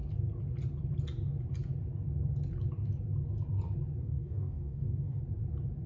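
Steady low hum of room tone, with a few faint clicks and small mouth sounds in the first three seconds.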